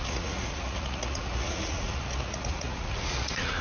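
A few faint, scattered computer keyboard clicks over a low steady hum.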